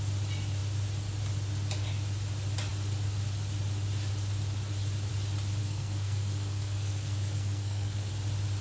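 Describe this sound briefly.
Food sizzling faintly in a frying pan under a steady low hum and hiss.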